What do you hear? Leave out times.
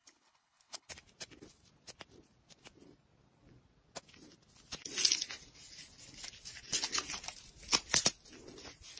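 Cling film and cloth tape around a lipstick bullet being cut and peeled off, heard as rustling, tearing and small clicks in scattered bursts.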